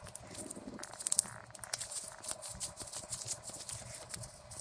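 Light handling noises: faint rustling and a scatter of small clicks, thickest about a second in, as plastic tire levers are pushed into a neoprene tool pouch.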